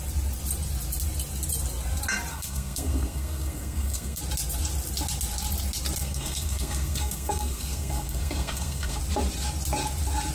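Whole spices (cumin seeds, dried red chilli, bay leaf, cardamom, cloves, cinnamon) sizzling in hot oil in a nonstick wok while a spatula stirs them: the tempering (phoron) being fried. Scattered sharp crackles and spatula taps run through it, one louder click about two and a half seconds in, over a steady low hum.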